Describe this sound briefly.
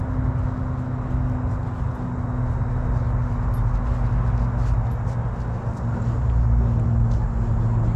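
A steady low hum with one higher overtone, over outdoor background noise.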